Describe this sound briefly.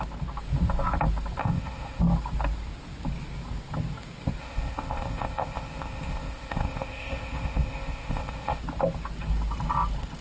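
Water lapping and knocking against the hull of a Hobie Adventure Island sail kayak, heard as an irregular low rumble with scattered sharp knocks.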